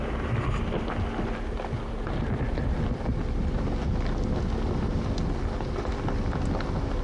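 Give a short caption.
Jeep Wrangler JLU crawling slowly downhill on a loose gravel and rock trail: tyres crunching and popping over stones, with a steady low engine hum and wind rumbling on the microphone.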